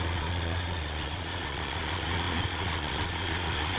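Steady, loud drone of heavy machinery: a constant low hum with a hissing band above it, unchanging throughout.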